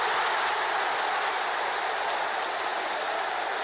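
Large football stadium crowd roaring and cheering a home-side goal, a loud, steady wall of sound.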